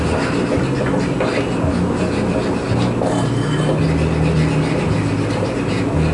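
Pancake batter being stirred in a bowl: a utensil scraping and rubbing steadily against the bowl. The batter is thin and runny.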